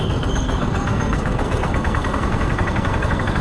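Motorcycle engine running at a steady, even beat under a heavy low rumble of road noise while riding.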